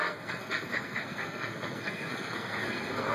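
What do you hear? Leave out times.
Steam whistle of Nickel Plate Road 765, a 2-8-4 Berkshire steam locomotive, blowing as it pulls out with its train.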